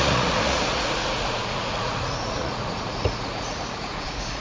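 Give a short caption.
A motor vehicle passing.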